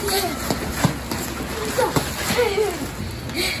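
A child's high-pitched voice, too indistinct to make out words, with a few sharp taps in between.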